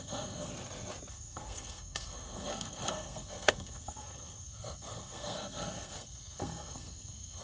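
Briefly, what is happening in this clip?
Knife shaving curls off an oak snow-shovel handle.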